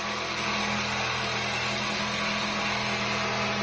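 An engine running at a steady speed, a continuous drone.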